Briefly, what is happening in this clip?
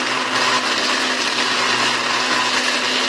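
Countertop electric blender running steadily at full speed, its motor giving an even high whir as it blends a thin plum-and-cherry drink.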